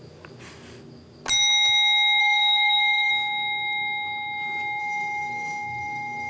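A bell struck once about a second in. It rings on in a few steady, clear tones that fade slowly, then cuts off suddenly near the end.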